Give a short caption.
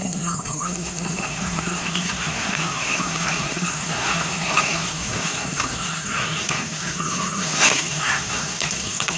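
Outdoor field ambience: faint short bird chirps over a steady high insect drone and a low steady rumble.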